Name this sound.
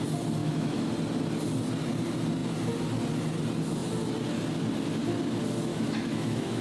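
spray gun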